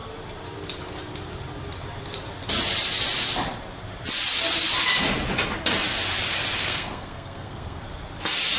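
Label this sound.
air jet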